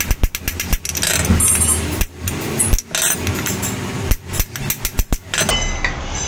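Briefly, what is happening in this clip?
Hammer blows on a steel drift rod set in the bore of a scooter's gearbox cover, driving out a broken 6004 ball bearing.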